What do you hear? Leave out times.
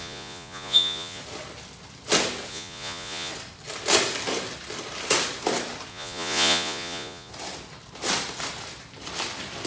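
Brown packing paper crinkling and rustling in irregular bursts as it is pulled off a wrapped carving.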